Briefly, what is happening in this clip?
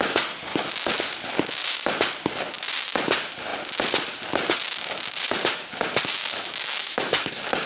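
A 200-shot, 0.8-inch consumer fireworks cake (Triplex TXB817 Pina Colada) firing continuously.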